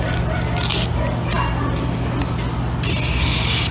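Needle and sewing thread being pulled through grosgrain ribbon after a running stitch: faint handling rustle, then a soft rasping hiss lasting about a second near the end as the thread is drawn through.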